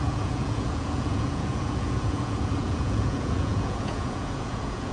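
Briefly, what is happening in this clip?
Steady low rumble and hiss inside a railway passenger car, its equipment and ventilation running.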